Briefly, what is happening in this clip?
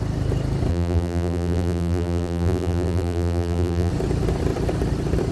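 Small motorbike engine running steadily at low speed while ridden, with rumbling road and wind noise.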